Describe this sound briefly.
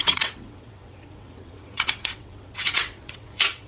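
Glock 21 Gen 4 pistol being reassembled.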